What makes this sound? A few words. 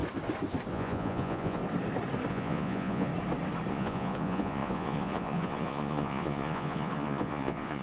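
steam locomotive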